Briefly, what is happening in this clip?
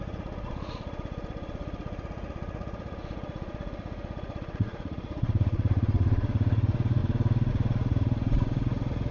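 Royal Enfield Classic 500's single-cylinder engine running under way, with heavy wind buffeting the microphone.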